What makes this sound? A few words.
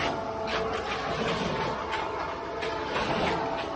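concrete conveyor truck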